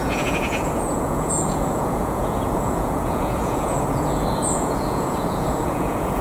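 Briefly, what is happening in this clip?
Outdoor ambience.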